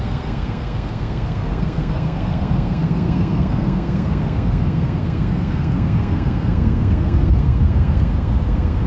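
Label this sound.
jet aircraft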